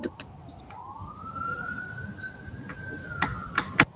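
A faint siren wailing, its tone sliding slowly up and then back down in pitch. Two sharp clicks come near the end.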